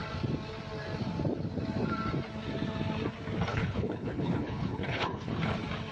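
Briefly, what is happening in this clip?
Small crawler excavator's diesel engine running under digging load, with a hydraulic whine rising and falling as the arm and bucket move.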